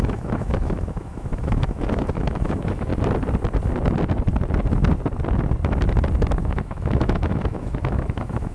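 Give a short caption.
Strong wind buffeting the microphone in gusts, a heavy low rumble that swells and eases.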